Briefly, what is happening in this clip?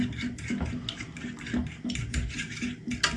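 A metal fork beating raw eggs in a frying pan, clicking and scraping against the pan in quick, irregular strokes.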